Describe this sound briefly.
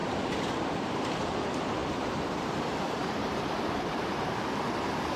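A river's water rushing steadily at an even level.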